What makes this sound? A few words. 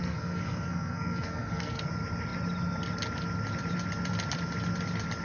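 hum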